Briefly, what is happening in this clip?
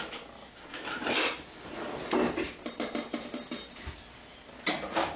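Kitchen clatter of cookware: a cast iron skillet set down on a wooden counter and a spoon knocking and scraping in a stainless steel mixing bowl, heard as a string of separate clanks and knocks.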